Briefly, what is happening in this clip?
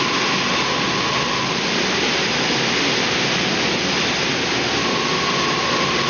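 Steady, loud hissing roar of an oxygen-fed thermal lance (burning bar) burning through the slag tap hole of a copper converter, mixed with smelter noise.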